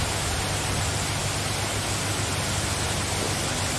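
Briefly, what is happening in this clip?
Heavy downpour, a steady, even hiss of rain falling on concrete and buildings, the drops growing thicker.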